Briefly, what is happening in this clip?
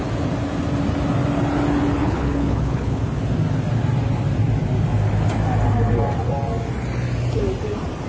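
Road traffic and vehicle engine rumble heard while travelling along a highway in a convoy.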